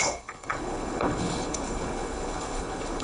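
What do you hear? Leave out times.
A few sharp clinks of kitchenware at a pot on the stove.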